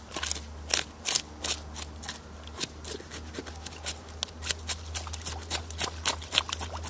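A fish being scaled by hand: quick, irregular scraping strokes, several a second, as the scales are scraped off.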